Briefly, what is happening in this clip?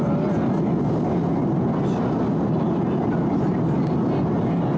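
Steady cabin noise inside an Airbus A330-200 in flight: a constant roar of engine and airflow.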